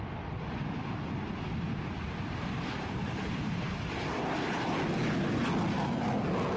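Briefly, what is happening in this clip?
McDonnell Douglas F-15C Eagle's twin turbofan engines at takeoff power as the jet rolls, lifts off and climbs steeply away.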